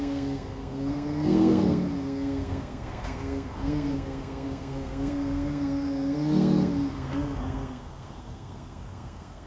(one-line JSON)
{"title": "Shap, UK - Moaning wind", "date": "2022-01-01 19:20:00", "description": "Window moaning in stormy weather. Zoom H2N", "latitude": "54.52", "longitude": "-2.67", "altitude": "260", "timezone": "Europe/London"}